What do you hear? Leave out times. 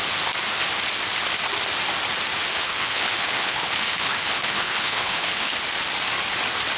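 Soft rain ambience: a steady, even hiss of gentle rain, with a few sharper single drop ticks now and then.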